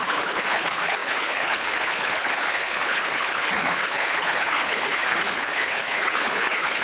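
Theatre audience applauding steadily after a comedian's punchline.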